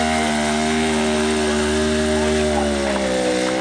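Sports motorcycle engine held at high revs through a burnout, the rear tyre spinning on the tarmac. The note stays steady, then sags a little near the end.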